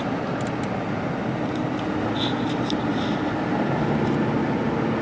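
Steady road and engine noise of a car being driven, with a low, even hum and a few faint ticks.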